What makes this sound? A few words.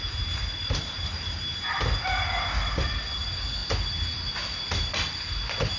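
digging tool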